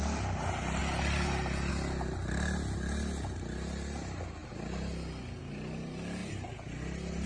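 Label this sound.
ATV engine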